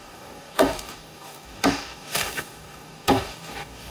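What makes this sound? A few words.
wood chopping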